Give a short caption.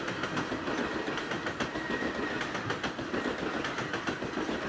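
Loaded coal cars of a freight train rolling past, their steel wheels on the rails making a steady, continuous rumble and clatter.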